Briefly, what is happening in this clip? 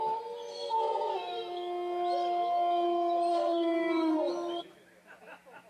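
Amplified electric guitars sustain a chord of several held notes, with some notes stepping to new pitches.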